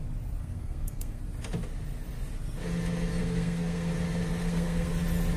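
A click, then about three seconds in the HP Color LaserJet Pro MFP M177fw starts its scan run: a steady mechanical hum from the document feeder and scanner motor as it begins pulling the stacked pages through.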